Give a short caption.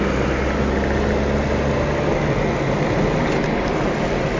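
Car running on the road, heard from inside the cabin: a steady low engine drone over tyre and road noise.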